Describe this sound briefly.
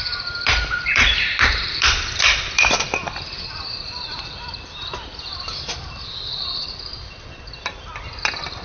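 A blade chopping kindling by hand.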